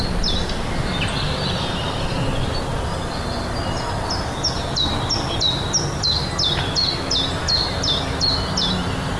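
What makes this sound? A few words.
songbird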